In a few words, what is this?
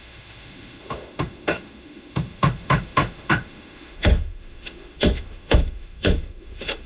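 hammer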